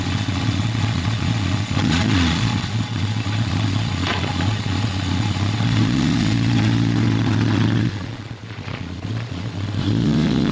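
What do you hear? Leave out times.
A 1980 Yamaha XS1100 Special's 1100cc inline four runs steadily.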